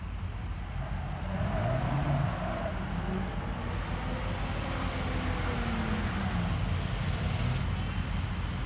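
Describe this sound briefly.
Truck engine revving during a burnout.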